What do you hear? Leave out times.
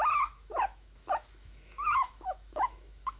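Guinea pig squeaking and wheeking.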